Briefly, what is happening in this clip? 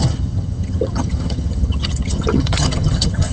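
Small boat at sea.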